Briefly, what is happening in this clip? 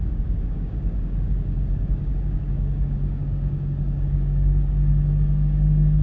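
Steady road and engine rumble of a car cruising on an expressway, heard from inside the car, with a low engine hum that drifts up and down in pitch.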